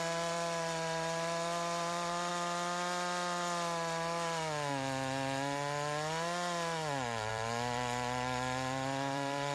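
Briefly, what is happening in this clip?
Homelite 650 two-stroke chainsaw with a 50-inch bar running at high throttle while cutting through a large white oak trunk.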